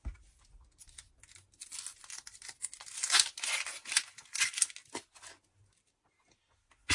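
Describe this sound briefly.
Dry, papery onion skin being torn and peeled off by hand, with a kitchen knife cutting into the onion on a plastic cutting board. The sound comes in several separate crackly tearing stretches with short quiet gaps, plus a few sharp knife clicks.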